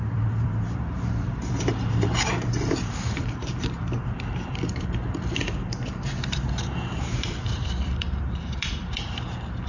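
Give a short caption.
Plastic fuselage halves of a 1/48 scale model aircraft kit handled and pressed together by hand: scattered light clicks and taps of hard plastic with some rubbing.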